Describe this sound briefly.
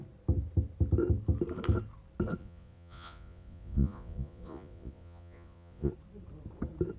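A child eating fried rice close to the microphone.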